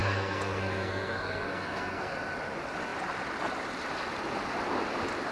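Sea waves washing against the rocky shore, with wind on the microphone. A low steady hum is heard at the start and fades away within the first second or two.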